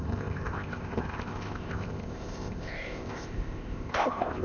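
Kayak paddle strokes in calm water: the blades dipping and pulling with light splashes and drips over a low steady rumble, a little louder about four seconds in.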